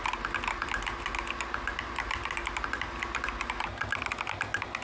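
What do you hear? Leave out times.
Typing on a YunZii CoolKiller CK98 mechanical keyboard fitted with Polar Bear Ice Blade switches.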